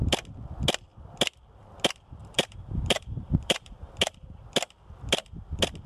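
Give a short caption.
KWA MP9 gas-blowback airsoft submachine gun firing.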